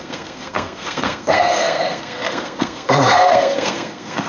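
Paper towels rustling as they are pressed and patted onto wet, marinated chicken wings and peeled back off, with a couple of sharp taps about half a second in and a louder rustle about two and a half seconds in.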